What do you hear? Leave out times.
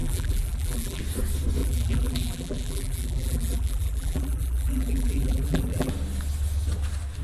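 Scratchy handwriting strokes, irregular and faint, as a maths problem is written out, over a steady low hum.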